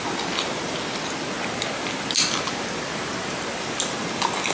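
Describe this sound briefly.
Close-up chewing of a mouthful of lemon ricotta pancake with fresh strawberries.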